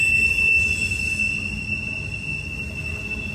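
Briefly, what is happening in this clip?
Freight train of empty intermodal well cars rolling past, its wheels giving a steady high-pitched squeal over a low rumble.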